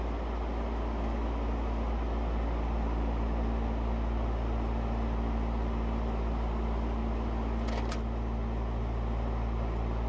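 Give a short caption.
Steady, loud drone of running refrigeration condenser equipment: a low hum with a broad rush of moving air. A few light clicks of a hand wrench on a metal conduit fitting come through it now and then.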